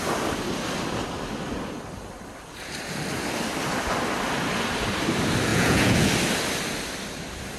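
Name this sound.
ocean waves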